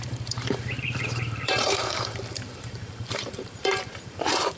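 Metal ladle scraping and stirring pork curry in a large wok, a few sharp strokes with the loudest about one and a half seconds in, while the curry sizzles.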